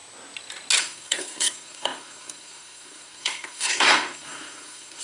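Knives clicking and knocking against each other and the knife block as they are slid into it and shifted in it: a scatter of short sharp clicks, loudest about three and a half seconds in.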